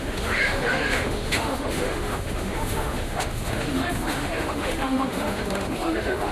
berlin, maybachufer - flowmarket
sunday afternoon, walk along the so called flowmarkt, a recently established second hand market. significant for the ongoing change of this quarter.